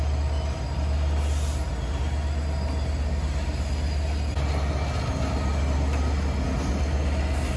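Diesel locomotive running: a steady deep rumble.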